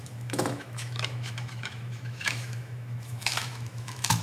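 Paper rustling and a few light taps and clicks as a sticky note and a paper planner are handled on a desktop, over a steady low hum.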